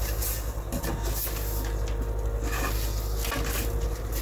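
Steady low rumble with one sharp tap about three seconds in, as a metal spirit level is set against a stone-veneer siding panel.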